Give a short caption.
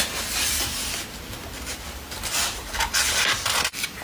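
Paper rustling as the pages of a thick book are handled and turned.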